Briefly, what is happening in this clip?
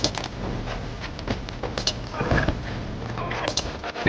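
Small-bore .22 biathlon rifle fired from the prone position.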